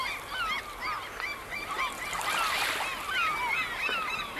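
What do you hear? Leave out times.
A flock of birds calling over and over, many short overlapping calls, with a few soft swells of surf washing in.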